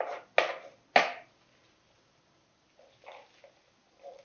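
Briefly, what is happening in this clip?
Knife chopping fresh spinach leaves on a plastic chopping board.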